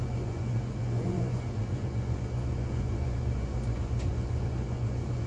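Steady low hum of room background noise, with a brief faint murmur of voice about a second in.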